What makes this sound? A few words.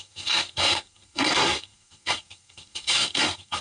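kitchen utensils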